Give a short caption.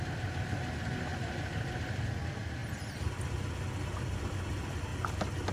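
An engine idling steadily.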